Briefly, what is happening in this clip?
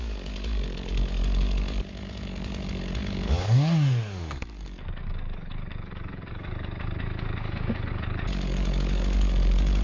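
Stihl chainsaw running at full throttle, cutting the back cuts of a key-notch felling cut through a tree trunk.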